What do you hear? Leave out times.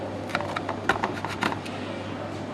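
Wide metal blade cutting through crisp filo pastry and tapping against the metal tray beneath: a scattered series of sharp clicks and knocks.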